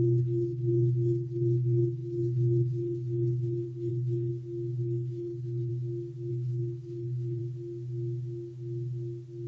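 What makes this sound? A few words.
gong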